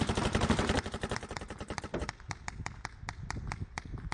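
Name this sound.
paintball marker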